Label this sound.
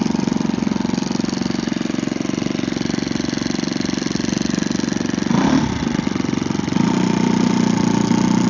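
model aircraft engine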